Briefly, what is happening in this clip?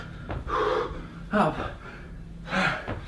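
A man breathing hard and gasping from exertion mid-workout.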